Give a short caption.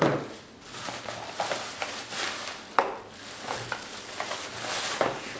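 Thin plastic shopping bag rustling and crinkling as packages are pulled out of it, with a few light knocks of cardboard candy boxes being handled on a table.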